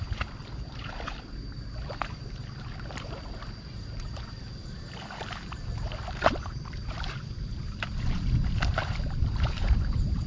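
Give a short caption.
Water splashing and sloshing as a person wades through a flooded, muddy rice paddy, dragging something on a rope through the mud.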